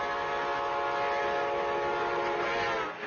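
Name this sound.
train horn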